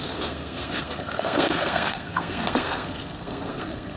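Pond water sloshing and lapping softly around a man wading chest-deep and working a long pole, with a sharp click about two seconds in.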